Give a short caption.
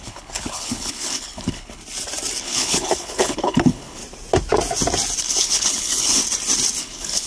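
Small cardboard box being handled and opened with light taps and scrapes.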